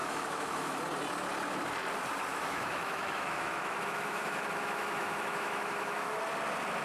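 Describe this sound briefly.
Engine of the sea tractor running steadily as it drives off across the beach, heard from on board.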